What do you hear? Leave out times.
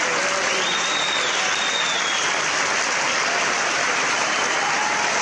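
A large audience applauding loudly and steadily, with a few faint voices or whistles just audible above the clapping.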